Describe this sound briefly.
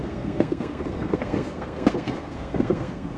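Railway carriages running along the track, the wheels clattering with rapid, irregular clicks over rail joints, heard from an open carriage window.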